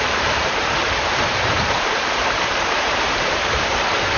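Running water flowing steadily, an even rushing hiss with no breaks.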